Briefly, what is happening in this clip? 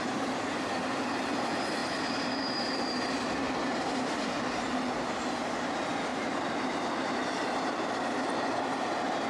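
Double-stack intermodal freight cars rolling past close by.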